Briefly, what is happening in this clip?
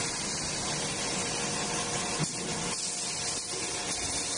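Automatic toilet-paper-roll bandsaw cutting machine running: a steady, loud, hissing whir of the band blade and its motors.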